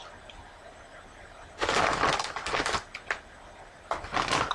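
Fire-roasted veggie tortilla chips crunched while being chewed: two bouts of crisp crackling, one starting about one and a half seconds in and a second near the end.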